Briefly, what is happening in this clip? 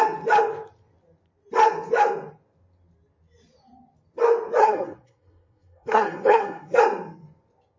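Dog barking loudly in bursts of two or three barks, with short pauses between bursts, over and over.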